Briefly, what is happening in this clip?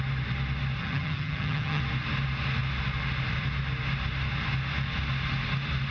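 Pilatus PC-6 Turbo Porter turboprop engine and propeller in flight, a steady drone with a constant low hum, heard from a camera mounted outside on the wing strut.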